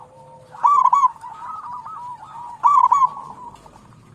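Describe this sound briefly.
Zebra dove (perkutut) cooing.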